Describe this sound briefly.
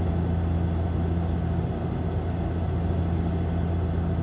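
Cabin noise of a Bombardier Q400 turboprop airliner in flight: a steady low drone from its six-bladed propellers and PW150A turboprop engines over a constant rush of airflow.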